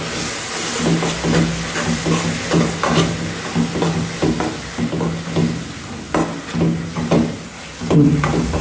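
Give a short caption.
Tomato-and-spice masala sizzling in a non-stick kadai as onion paste is added and stirred in. A steel spoon scrapes and taps against the pan over and over.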